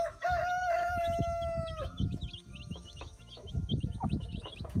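A rooster crows once, a long held call that ends about two seconds in, while chicks peep rapidly and high-pitched throughout.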